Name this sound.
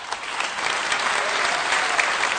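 audience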